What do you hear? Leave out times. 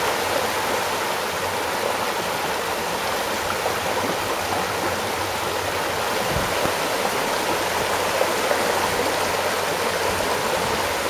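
Shallow creek water running.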